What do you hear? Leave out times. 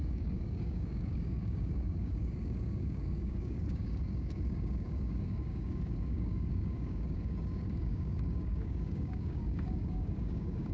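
Steady cabin noise of a jet airliner on its descent to land, a deep even rumble of engines and rushing air heard from inside the cabin.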